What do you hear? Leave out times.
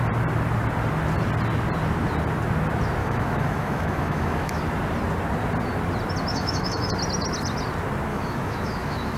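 Steady outdoor background noise with a low hum.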